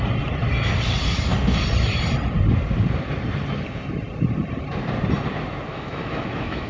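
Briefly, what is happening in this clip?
Container wagons of a freight train rolling past on steel wheels, a steady heavy rail noise.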